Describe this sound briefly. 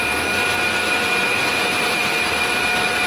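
Aircraft jet turbine running steadily: a whine of several steady high tones over a broad rush.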